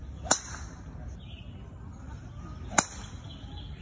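Two golf tee shots: a club face striking the ball off the tee with a sharp crack about half a second in, then a second crack about two and a half seconds later.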